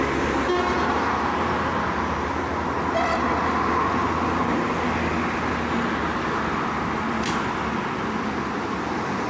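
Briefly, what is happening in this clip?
Zillertalbahn diesel railcar running as it pulls away down the narrow-gauge track, its engine and wheel noise swelling and easing, with a couple of sharp clicks.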